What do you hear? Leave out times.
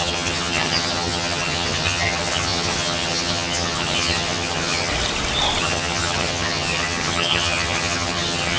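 Steady trickling water with faint high chirps scattered through it, and a few short sharp clicks.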